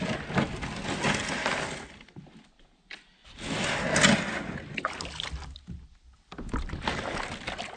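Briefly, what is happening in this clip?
Boat moving across a lake: rushing wind and water noise in uneven surges.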